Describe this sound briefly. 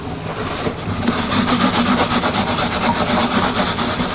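Cloth and a small brush rubbing over a carved wooden case, buffing the finish into the wood.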